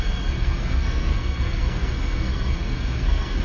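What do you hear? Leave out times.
Inside a Metrolink commuter train coach in motion: a steady rumble of wheels on rail.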